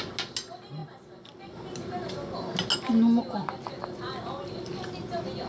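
Metal fork clinking against a ceramic soup bowl and plate while seaweed is fished out of soup, with a few sharp clinks near the start and again about three seconds in. A short closed-mouth hum comes just after the second clinks.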